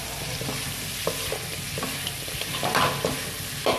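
Quail pieces sizzling in a metal wok as a metal spatula and spoon stir and scrape them, with a few sharp clicks of metal on the pan.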